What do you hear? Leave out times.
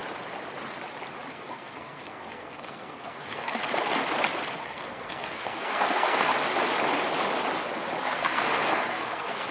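Ocean waves breaking on a beach.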